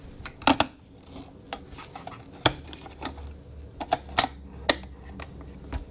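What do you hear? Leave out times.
Irregular clicks, taps and knocks of hands handling a 1960s battery-operated toy coin bank, opening the battery compartment cover on its underside and turning the toy over.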